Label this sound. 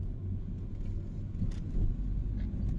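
car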